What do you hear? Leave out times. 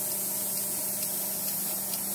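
Schaefer Model-10 capsule filling machine running with a steady electric hum and hiss.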